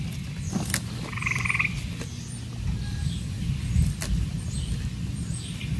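A frog gives one short, rapidly pulsed trill about a second in, faint and at a distance. Around it come a few faint snaps as plantain leaves and stalks are pinched off by hand, over a low steady rumble.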